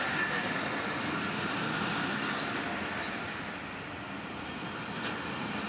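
Passenger train coaches rolling past on the track, a steady loud rumble of wheels on the rails with a faint high-pitched wheel squeal in the first couple of seconds.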